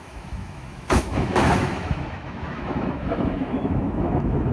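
Close lightning strike over steady rain: a sharp thunderclap about a second in, a second crack half a second later, then thunder rumbling on loudly.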